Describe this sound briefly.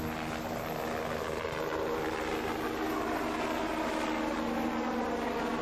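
Bell helicopter in flight, its rotor and engine running steadily.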